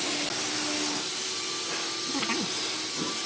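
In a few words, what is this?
hiss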